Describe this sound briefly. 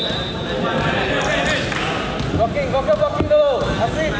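Spectators talking and calling out, echoing in a large indoor sports hall, with a volleyball bouncing on the hard court floor.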